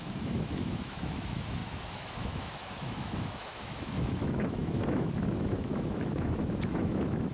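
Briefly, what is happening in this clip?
Wind blowing through leafy trees and buffeting the microphone.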